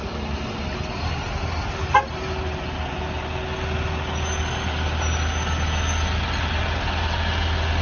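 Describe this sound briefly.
Blue Bird Vision school bus's Caterpillar C7 inline-six diesel pulling away and driving past, its low engine note stepping up and down several times as it moves off.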